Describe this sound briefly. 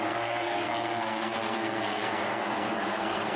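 Several small racing motorcycles at high revs passing close by, their overlapping engine notes rising and falling in pitch as they go past.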